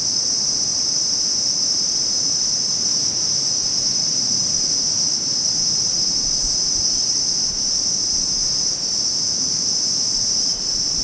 Costa Rica 8 Night Insects
stream, ambiance, waterfall, central-america, summer, insects, costa-rica, ld-recording, nature